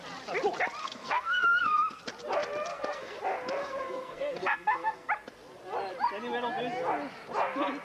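Siberian husky sled dogs barking, yipping and whining in excitement at the start line of a rig race, with people talking among them.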